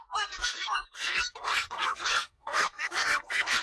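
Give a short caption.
Black-crowned night herons calling: a rapid, almost unbroken run of short, harsh, bark-like calls.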